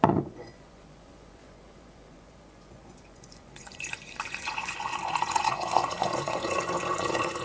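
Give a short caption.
A ceramic mug knocked down onto a counter top.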